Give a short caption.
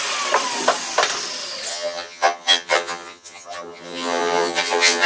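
Hand-work noises on a glued-up wooden blank as its steel bar clamp is taken off and it is moved: short squeaky scrapes, crinkling plastic sheeting and a series of sharp wooden knocks and clunks.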